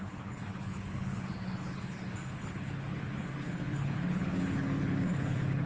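Distant road traffic: a steady low drone of vehicle engines, growing a little louder in the second half.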